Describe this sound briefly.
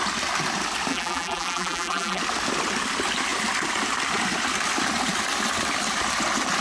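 Small jets of a fountain falling into a shallow stone basin, a steady splashing and trickling of water.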